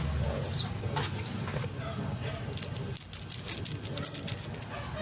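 Drink stirred in a glass with a straw: scattered clinks and crackles over a steady low rumble.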